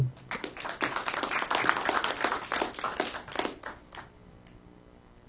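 Audience applauding, a dense patter of clapping that starts about half a second in and dies away around four seconds.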